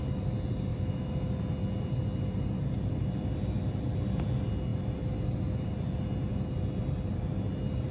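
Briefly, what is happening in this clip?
Embraer E175's GE CF34 turbofan engines in the climb, heard from inside the cabin as a steady low rumble with a faint constant whine on top.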